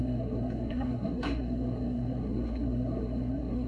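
Steady low mechanical hum holding a couple of constant pitches, with light clicks about a second in and a sharper one about one and a half seconds in, as a glass door is opened.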